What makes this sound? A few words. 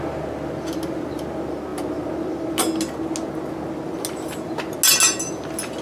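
screwdriver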